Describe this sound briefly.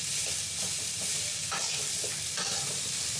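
Shredded carrot and broccoli stir-frying in a metal pan: a steady sizzle, with the metal spatula scraping and knocking against the pan at irregular moments as the vegetables are turned.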